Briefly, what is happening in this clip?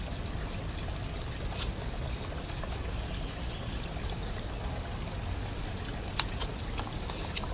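Steady rushing background noise.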